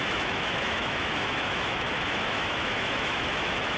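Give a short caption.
Steady static hiss from a web SDR receiver in AM mode on the 10-metre band (27.995 MHz). No voice or carrier comes through.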